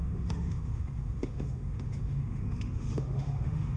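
Wind buffeting the microphone as a loud, fluttering low rumble, with several sharp knocks of tennis balls on the court.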